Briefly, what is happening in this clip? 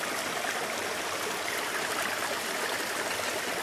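Shallow rocky stream, water running steadily over and between rocks.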